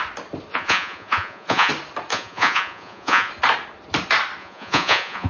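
Air hockey puck and plastic mallets clacking against each other and the table's rails in a fast rally, a rapid, irregular run of sharp hits about three or four a second.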